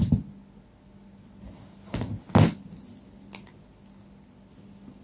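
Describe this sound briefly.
A cat playing with a metal fountain pen: irregular clicks and taps of the pen.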